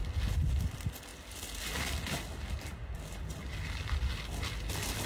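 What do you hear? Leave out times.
Clear plastic bag crinkling and clothes rustling as garments are handled, in irregular bursts.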